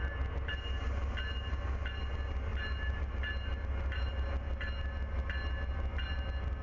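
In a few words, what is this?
locomotive bell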